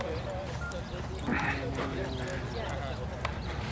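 Hooves of thoroughbred racehorses walking on a dirt track, a run of uneven clip-clops, with people talking in the background.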